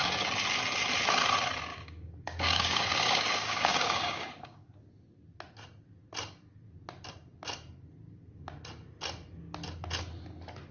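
A toy 1/14-scale RC car's electric drive motor and plastic gearbox whirring as the wheels spin freely in the air: two runs of about two seconds each, then a string of short blips as the control stick is flicked on and off.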